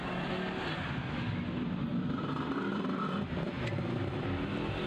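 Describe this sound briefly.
Motor vehicle engines running and revving, rising and falling in level, with a few light clicks.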